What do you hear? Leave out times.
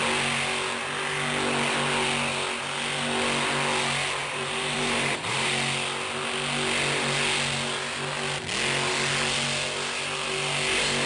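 Monster truck engine running loud and steady.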